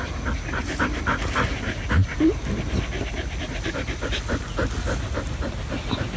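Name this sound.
dog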